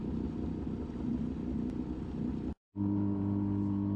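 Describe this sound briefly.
Jet ski engine running under way over the rush of water, its note holding steady for stretches.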